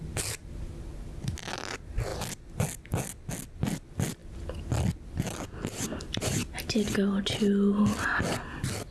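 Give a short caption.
Nail file scraping across fingernails in quick, repeated short strokes.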